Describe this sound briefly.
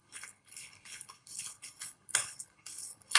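A metal spoon stirring yogurt and grated cucumber in a glass bowl.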